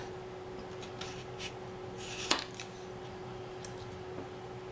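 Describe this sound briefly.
Kitchen knife slicing a raw baking potato on a wooden butcher-block board: scattered knocks as the blade cuts through and meets the wood.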